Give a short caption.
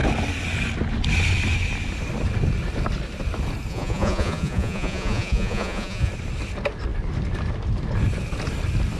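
Mountain bike riding fast down a dirt forest trail, heard from a camera mounted on the bike: wind buffeting the microphone over tyre rumble and rattling from rough ground. A steady high-pitched buzz runs through it and cuts out briefly a few times.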